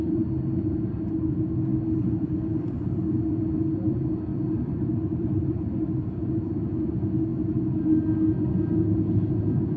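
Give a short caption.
Cabin sound of an Airbus A330-200 taxiing: the twin jet engines run at low thrust with a steady rumble and a drone, and a few short knocks and rattles from the cabin.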